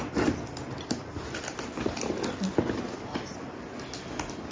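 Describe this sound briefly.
Kitchen knife slitting the packing tape on a cardboard parcel, with irregular scraping, tapping and crinkling as the cardboard flaps are worked open.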